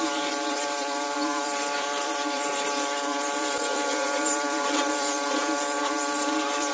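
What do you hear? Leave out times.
Angle grinder fitted with a sanding disc running steadily while sanding a wooden tabletop: a steady motor whine over the hiss of the abrasive on the wood.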